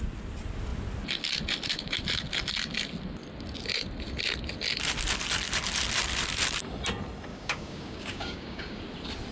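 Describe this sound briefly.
Plastic zip-lock bag crinkling and rustling as herring fillets are coated in flour and seasoning.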